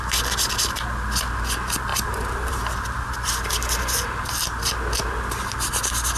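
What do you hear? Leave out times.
Foam ink blending tool rubbed and dabbed along the torn edges of a small piece of book page, giving a run of short, irregular scratchy rubs and paper crinkles over a steady background hum.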